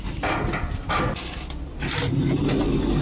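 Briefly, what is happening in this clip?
Irregular knocks and clatter of metal barbecue grill parts being handled and fitted together during assembly.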